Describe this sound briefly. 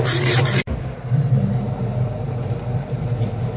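Fingers scraping thick, soft frost off the inside walls of a freezer, a dense crackling, crunching scrape of packed ice crystals.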